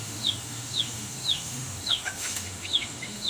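Chicks peeping: a high, short peep that falls in pitch, repeated about twice a second.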